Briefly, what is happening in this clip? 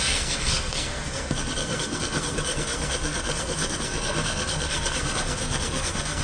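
Faber-Castell Polychromos coloured pencil scratching on paper as fine fur strokes are laid down.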